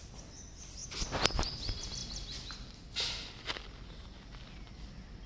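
Footsteps and a few knocks on a hard floor, with a bird chirping a quick run of high notes about a second in.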